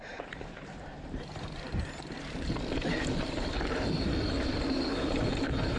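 Wind rushing over the camera's microphone and the rattle of a mountain bike riding a dirt trail, growing steadily louder as it picks up speed, with scattered knocks.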